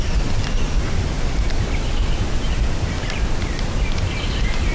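Low, uneven rumble with faint bird calls and a few soft clicks scattered through.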